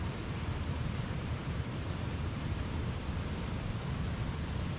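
Steady rushing background noise with a low rumble underneath, even throughout with no distinct events: the ambient noise of the large glass tropical conservatory dome.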